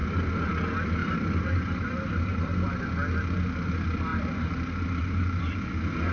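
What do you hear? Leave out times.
Motorcycle engine idling steadily, a low, even hum, with indistinct voices in the background.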